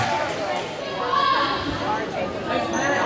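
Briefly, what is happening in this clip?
Basketball game in a gymnasium: a ball bouncing on the hardwood court amid steady shouting and chatter from players and spectators, echoing in the large hall.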